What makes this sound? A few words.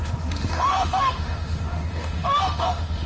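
goose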